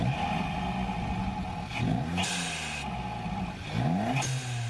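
Audi A1's 1.4 TFSI turbocharged four-cylinder, fitted with an MST open-cone induction kit, revved three times while standing, each rev rising in pitch and falling back. A hissing rush of air comes near the top of the second and third revs.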